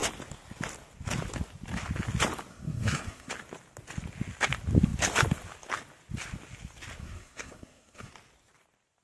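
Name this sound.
footsteps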